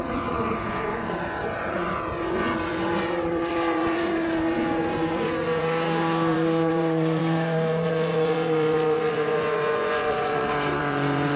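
RUAG ADS-95 Ranger tactical drone's engine and pusher propeller droning steadily as it flies overhead, the pitch slowly falling as it passes and draws away.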